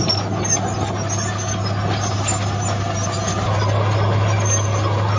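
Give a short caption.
Komatsu D53P crawler bulldozer's diesel engine running steadily under load as it pushes soil.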